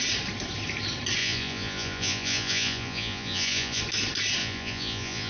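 A steel palette knife scraping and smearing oil paint across a palette as the colours are mixed together. It comes as a series of short, irregular soft scrapes.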